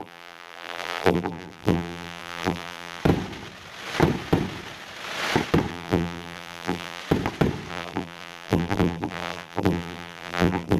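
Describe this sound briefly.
Professional display fireworks going off: a rapid series of sharp bangs from shells and multi-shot bursts.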